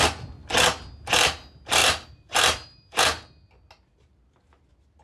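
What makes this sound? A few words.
impact wrench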